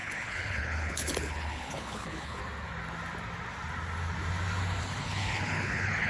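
Road traffic: cars driving past, the tyre and engine noise swelling and fading twice over a low steady hum. A single sharp click about a second in.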